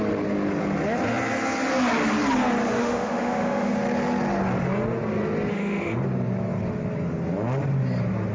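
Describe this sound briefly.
Historic saloon racing cars passing one after another at racing speed, their engine notes repeatedly rising and falling in pitch.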